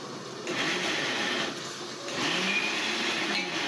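Ginger-garlic paste sizzling as it is spooned into hot oil and fried onions in a large aluminium pot, in two surges, the first about a second in and the second halfway through.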